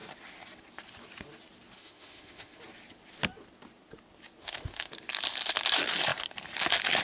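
O-Pee-Chee hockey card pack wrappers being handled and then crinkled and crumpled, with quiet rustling and a few clicks at first and loud, dense crinkling from about four and a half seconds in.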